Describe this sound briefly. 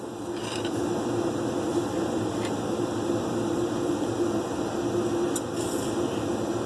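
Flat metal scraper scraping and clinking against the solder pot of a wave soldering machine as dross is skimmed off the molten solder. Short metallic clinks sound at irregular moments over the machine's steady hum.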